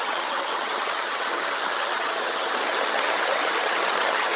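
Shallow river water rushing steadily over rocks in a riffle.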